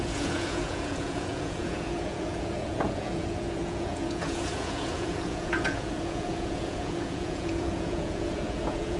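Hot oil sizzling and bubbling in a saucepan as Hot Cheetos-crusted mozzarella sticks are lowered in with tongs. The sizzle surges near the start and again about halfway, with a few light clicks and a steady low hum underneath.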